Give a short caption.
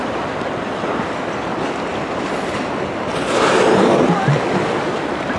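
Steady wash of choppy sea water and wind around a kayak.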